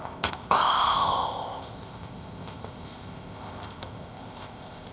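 Two sharp taps of tableware, then a loud breathy exhale that fades over about a second and a half; after that only faint steady background hiss.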